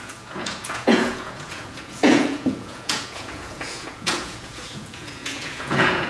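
Classroom handling noise: scattered knocks and scrapes of desks, chairs and things being moved on them, about half a dozen separate sounds with the loudest about two seconds in.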